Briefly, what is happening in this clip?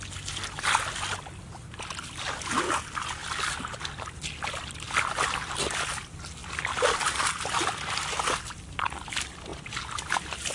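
Bare feet splashing and sloshing through shallow muddy water, one irregular splash after another with each step.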